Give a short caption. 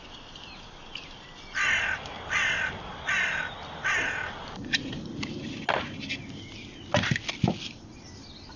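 A crow cawing, four caws in a row.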